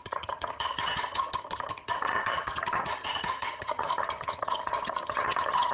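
Fork beating egg yolks in a glass bowl, the metal tines clicking rapidly and steadily against the glass.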